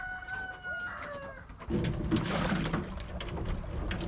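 A rooster crows once, a long held call that drops away at its end. From about two seconds in, water splashes and sloshes in a galvanized metal washtub as a dog is held and dipped in it.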